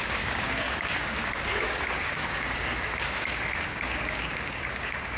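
Audience applauding, with a few sharp, close claps standing out from the steady clapping.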